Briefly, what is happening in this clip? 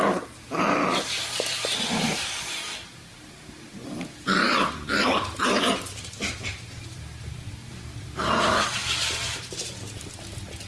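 Norwich terrier puppy barking and growling at a toy, in clusters of several quick, short yaps.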